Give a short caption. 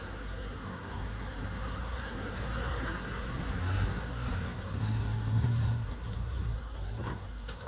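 Off-road 4x4's engine running as it drives along a narrow lane, its low rumble rising and falling with the throttle.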